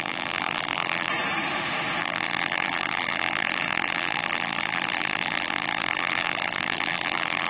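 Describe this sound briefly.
Handheld propane-cartridge torch burning with a steady hissing flame while brazing a copper refrigerant tube onto a refrigerator compressor.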